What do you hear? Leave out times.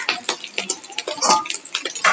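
Fish roe fritter deep-frying in hot oil in a kadai: scattered sharp pops and crackles of spattering oil.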